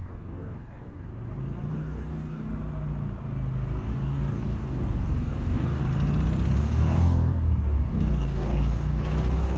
Andrei Mureșanu, Cluj-Napoca, Romania - Piata Ion Agarbiceanu
A Saturday evening in the small park in Ion Agarbiceanu Square - traffic, restaurants and dogs barking.